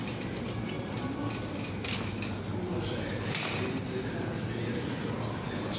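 Supermarket hall background noise with faint distant voices, and one sharp clatter about three seconds in.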